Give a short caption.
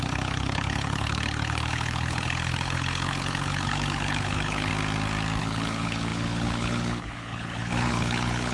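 John Deere 5210 tractor's three-cylinder diesel engine running steadily under load as it pulls a cultivator through dry soil, its note drifting slowly up and down.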